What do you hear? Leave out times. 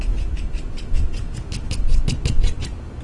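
Fingernail scratching the scratch-and-sniff patch on a trading card.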